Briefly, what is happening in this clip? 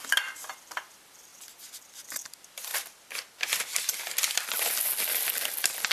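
Crinkling of a coffee bag and the rattle of beans being handled.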